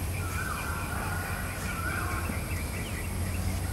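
Birds calling outdoors: several repeated calls, each about half a second long, mixed with short rising chirps, over a steady low hum.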